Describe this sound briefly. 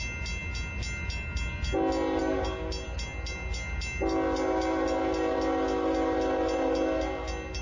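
Railroad crossing bell ringing steadily while an approaching Union Pacific freight locomotive sounds its horn in a series of long blasts with short breaks, warning for the grade crossing.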